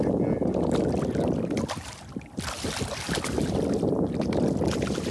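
Wind buffeting the microphone, with water sloshing and splashing; the noise rises and falls and briefly dips about halfway through.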